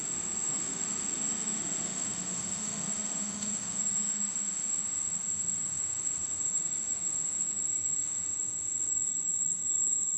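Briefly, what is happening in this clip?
Steady high-pitched drone of insects, one unbroken tone, over a low steady rumble.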